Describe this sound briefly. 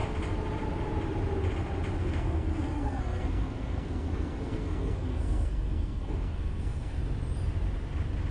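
Ikarus 435 articulated bus under way, heard from inside the cabin: a steady low rumble of the diesel engine and running gear.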